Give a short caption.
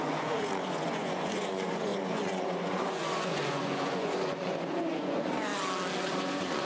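A field of GT3 and TCR touring race cars accelerating hard past on the main straight at the race start. Many engines at full throttle overlap, each climbing in pitch and dropping back at upshifts.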